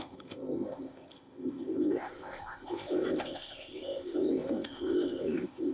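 Domestic pigeons cooing: a run of low, pulsing coos, one after another. A short sharp rustling noise right at the start, and a click about four and a half seconds in.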